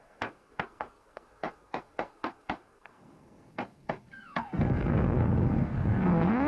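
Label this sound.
knocking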